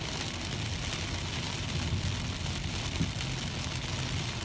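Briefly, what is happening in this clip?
Heavy rain hitting a car's roof and windshield, with tyre spray and a low engine and road rumble, heard from inside the car.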